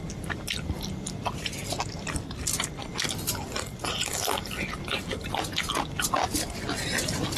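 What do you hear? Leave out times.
Close-up eating sounds: a person biting and chewing chicken curry on the bone.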